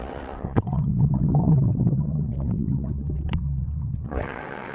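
Pool water heard through a phone microphone held underwater: a loud, muffled low rumble with all the high sounds cut off, and a couple of sharp clicks. About four seconds in, the phone surfaces and the open, hissy pool noise returns, with a sharp knock just before the end.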